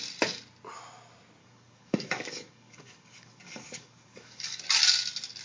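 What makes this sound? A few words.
dog toy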